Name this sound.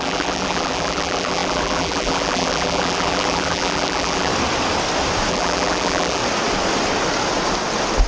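stream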